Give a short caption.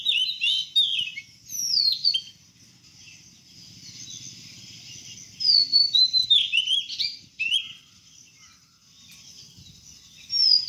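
Small birds chirping and twittering in quick, repeated phrases of sliding high notes.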